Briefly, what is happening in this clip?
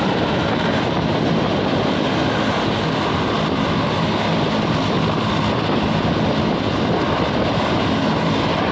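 The turboprop engines of a de Havilland Canada DHC-6 Twin Otter floatplane running as it taxis on the water, a steady propeller drone with a faint high whine.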